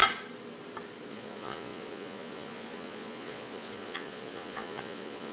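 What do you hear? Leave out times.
A few sharp knocks while the aluminum part is handled.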